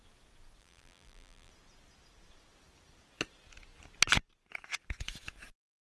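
Low wind rumble on the microphone of an action camera being handled, then a cluster of sharp knocks and clicks from about three and a half seconds in as the camera is moved and set down. The sound then cuts out to silence.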